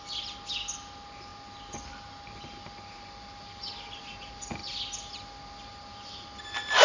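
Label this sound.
RC car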